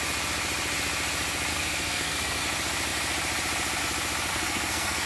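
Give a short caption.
Small stationary diesel engine running steadily at a constant speed, driving a vertical band sawmill while the saw is being test-run.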